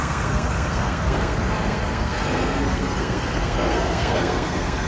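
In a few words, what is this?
subway train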